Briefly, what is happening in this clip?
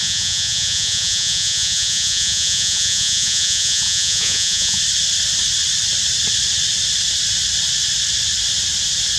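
Steady insect chorus droning high and continuous, over a low background rumble.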